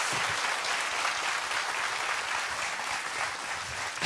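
Studio audience applauding, slowly dying away, with a voice breaking in briefly near the end.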